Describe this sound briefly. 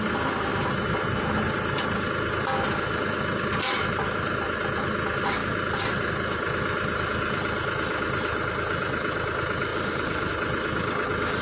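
Engine of a crash barrier installation machine running steadily, with a few short sharp clanks scattered through.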